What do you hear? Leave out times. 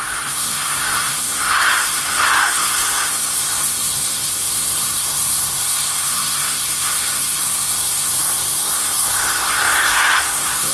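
PS290 airbrush hissing steadily at high air pressure while spraying acrylic primer, with a few brief surges along the way.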